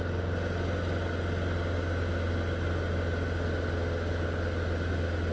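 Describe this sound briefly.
Light single-engine propeller aircraft's piston engine and propeller droning steadily in flight, heard from inside the cockpit.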